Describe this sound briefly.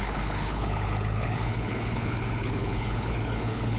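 Two diesel tractor engines, a Mahindra 575 and a Solis 4515, running hard under load as the coupled tractors pull against each other. The steady engine drone shifts pitch a few times as the load changes.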